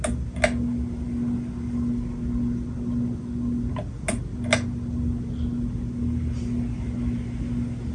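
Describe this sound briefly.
Hampton Bay Wellston 44-inch ceiling fan running with a steady motor hum that pulses evenly.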